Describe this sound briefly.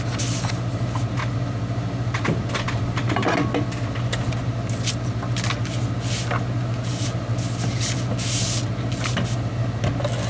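Paper and cardstock being handled on a cutting mat: sliding, rustling and rubbing.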